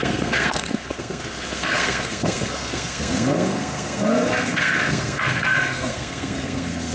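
Car engines idling in a slow queue of classic cars, with one engine's pitch rising and falling about three and a half seconds in as it is revved or pulls away. People's voices can be heard.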